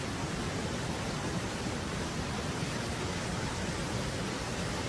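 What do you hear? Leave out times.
Flash-flood torrent and heavy rain making a loud, steady, unbroken rushing noise.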